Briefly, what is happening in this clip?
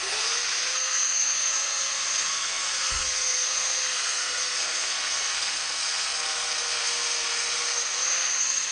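Handheld grinder cutting through a motorcycle drive chain.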